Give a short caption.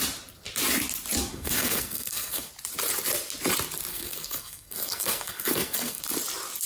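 Hands kneading, folding and stretching thick glossy slime mixed with clay and glitter: irregular sticky crackles and pops in clustered bursts as it is pressed and pulled apart, with brief pauses between handfuls.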